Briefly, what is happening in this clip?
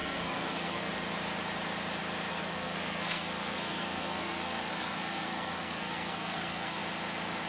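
A 2000 Lexus RX 300's 3.0-litre V6 idles steadily through an aftermarket Delta dual exhaust with the factory resonator, heard at the tailpipes. Just after start-up.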